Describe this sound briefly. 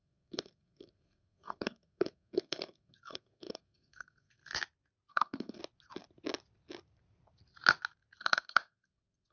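A person chewing baked red clay crumbles.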